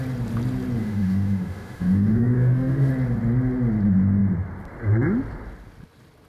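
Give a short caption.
North Atlantic right whale calls: two long calls with harmonics, each arching up and down in pitch.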